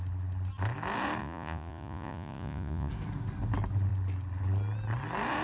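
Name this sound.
car exhaust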